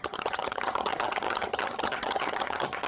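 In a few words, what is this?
applause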